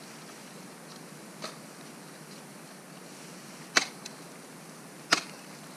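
Ice-axe picks striking waterfall ice: a faint knock, then two sharp loud strikes a little over a second apart, over a low steady hiss.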